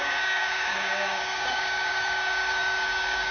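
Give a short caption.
Louvredo restoration curl dryer (a hot-air styling brush) running steadily on high mode with a whine over rushing air.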